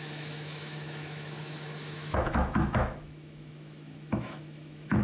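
Kitchen knife chopping garlic on a wooden cutting board: a quick run of knocks about two and a half seconds in and a few more near the end, over a low steady hum. Before the chopping, a steady hiss that cuts off suddenly.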